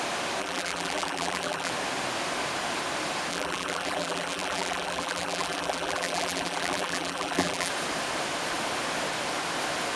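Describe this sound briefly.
Stream water rushing over small rocky falls and cascades: a steady, even rush of white water.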